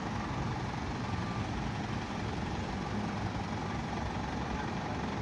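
Tour bus diesel engine idling steadily, a low, even rumble.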